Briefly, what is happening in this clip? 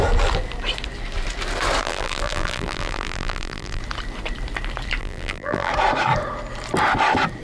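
Scattered knocks and light clatter.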